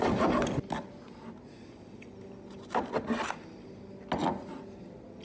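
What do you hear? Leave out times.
Kitchen knife sawing through toast-bread sandwiches down onto a wooden cutting board, a rasping scrape of bread and board. The strokes come in three short bursts.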